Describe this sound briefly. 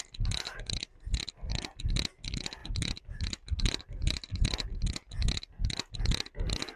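Footfalls of a person hopping on one foot on an exercise mat.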